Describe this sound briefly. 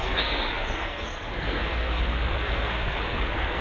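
Fast-flowing river rushing steadily.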